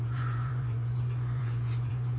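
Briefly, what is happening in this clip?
Pokémon trading cards being handled and sorted by hand.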